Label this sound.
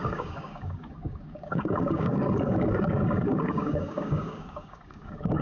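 water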